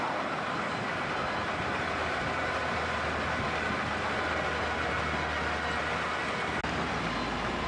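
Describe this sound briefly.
Crawler bulldozer working, its diesel engine running steadily.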